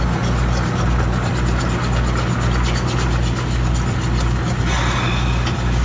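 Microwave oven running: a steady low electrical hum with a slow pulse in its lowest note, cutting off with a sharp click near the end as the timer runs out.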